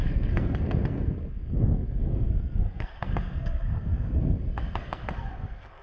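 Paintball markers firing in quick strings of shots, sharp pops in clusters, over a heavy low rumble of the player moving with the camera's microphone. The rumble drops away about five and a half seconds in.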